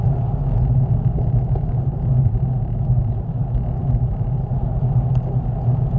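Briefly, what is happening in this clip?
Steady wind rumble over the microphone of a bike-mounted camera while riding on the road, with tyre and road noise underneath.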